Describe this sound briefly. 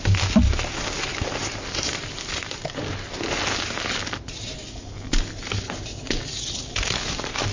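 Hands crushing and crumbling blocks of dyed gym chalk.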